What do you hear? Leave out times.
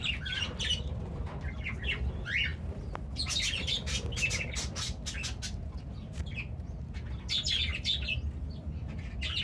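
Cockatiels and other small aviary birds chirp in short, repeated bursts. Sharp close-up clicks and rustles come from a cockatiel working a feather in its beak right at the microphone, over a steady low rumble.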